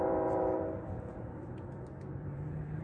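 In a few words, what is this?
train horn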